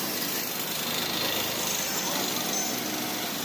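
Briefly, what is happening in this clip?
Busy street noise: a steady wash of traffic and motor sound with voices in the background.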